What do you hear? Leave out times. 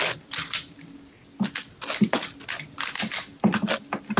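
Moyu 15x15 puzzle cube being turned by hand: quick runs of plastic clacks and clicks from the layer turns, in bursts broken by short pauses.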